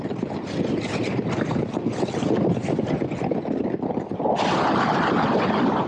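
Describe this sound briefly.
Bass boat running at top speed behind a Mercury 300R four-stroke outboard: a steady rush of wind and water with the motor running underneath.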